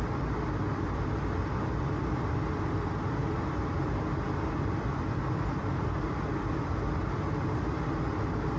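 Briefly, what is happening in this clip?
Steady cabin noise inside an Airbus A220-300 in flight: a continuous low engine drone under the rush of air past the fuselage.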